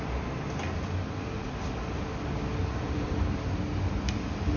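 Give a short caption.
MTR M-Train heard from inside the passenger car as it pulls away and runs into the tunnel: a steady hum of traction equipment over the noise of wheels on rails.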